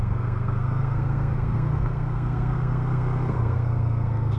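Yamaha MT-03 motorcycle engine running at an even, steady pitch while riding slowly on a dirt road, with a rush of wind and road noise over it.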